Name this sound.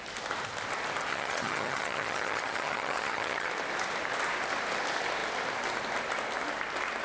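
applause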